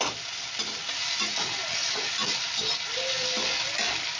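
Onions and chopped tomatoes sizzling in hot oil in a pan while being stirred, with scraping of the stirring utensil and two sharp clicks of it against the pan, one just after the start and one near the end. The tomatoes are cooking down in the fried onions.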